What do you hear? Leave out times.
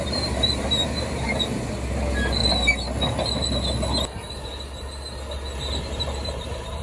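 Caterpillar D3K2 crawler dozer at work pushing a load of dirt and rock: its diesel engine runs steadily under load while the steel tracks squeal and clank.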